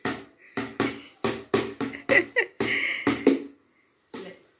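A quick, uneven run of about ten sharp hand claps mixed with short voice sounds, stopping about three and a half seconds in; a couple of faint taps near the end.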